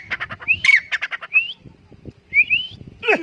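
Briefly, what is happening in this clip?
Gray francolin calling.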